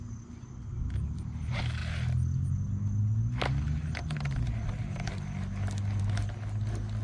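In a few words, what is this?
engine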